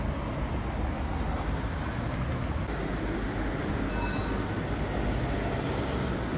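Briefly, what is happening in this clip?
Electric trams running along street track, with a steady rumble of wheels on rail. Their motors whine.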